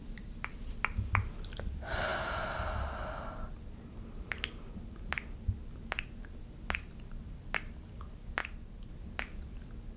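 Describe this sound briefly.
Close-up ASMR mouth sounds: a run of wet licking clicks and smacks right against the microphone.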